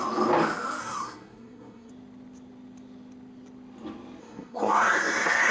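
A young child making a raspy, growling 'scary voice' twice: one growl of about a second and a half at the start, and a second one near the end.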